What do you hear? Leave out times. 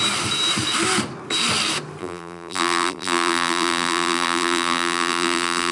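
Cordless drill driving into a wooden mounting base: several short bursts.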